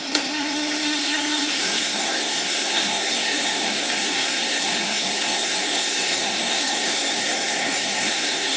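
Bosch stand mixer switching on and running steadily at speed, its motor and beater working through egg yolk batter.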